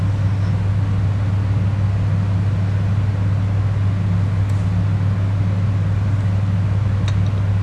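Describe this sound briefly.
A steady low hum, a constant background drone with a couple of faint ticks.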